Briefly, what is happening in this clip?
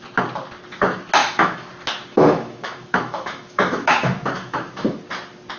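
Table tennis forehand rally.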